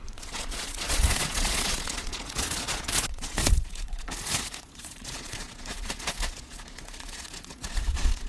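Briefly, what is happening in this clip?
Plastic potato chip bags being handled, crinkling and rustling throughout.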